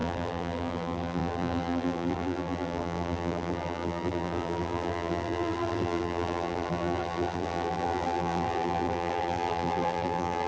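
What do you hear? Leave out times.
JR East E231 series 1000 electric commuter train pulling away from the platform, its inverter-driven traction motors whining. Several tones climb steadily in pitch as it gathers speed, over a growing rumble of wheels on rail.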